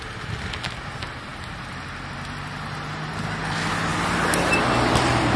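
A car drawing near on the road, its tyre and engine noise swelling over a few seconds to its loudest near the end.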